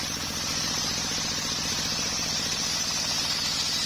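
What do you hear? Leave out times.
Large circular sawmill blade ripping teak boards, three cuts in turn, each adding a high hissing whine over the saw's steady drive hum. The hum weakens slightly while the blade is in the wood.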